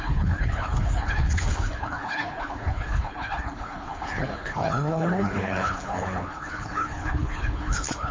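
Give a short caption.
Many snow geese calling at once, a dense chorus of overlapping high yelps.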